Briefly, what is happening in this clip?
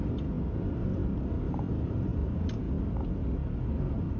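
Steady road rumble of a moving car heard from inside the cabin, a low, even noise of tyres and engine with no break.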